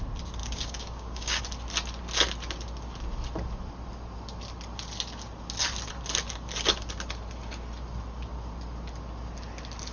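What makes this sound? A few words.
foil wrapper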